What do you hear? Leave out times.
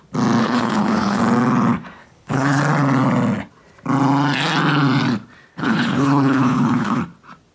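Yorkshire terrier growling in play while tugging at a stuffed toy elephant.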